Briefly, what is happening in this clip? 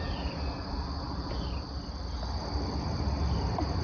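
Summer garden insect chorus.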